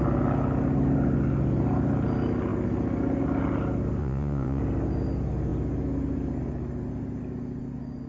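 Small propeller airplane's engine running at a steady pitch and fading gradually away.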